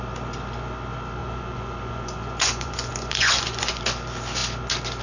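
Plastic shrink-wrap crinkling and crackling as it is pulled off an eyeshadow palette, in a run of sharp bursts starting about halfway through and tailing off near the end.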